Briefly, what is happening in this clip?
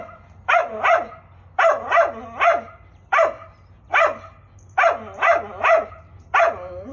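A dog barking up at a squirrel it cannot reach, in quick runs of three to five barks.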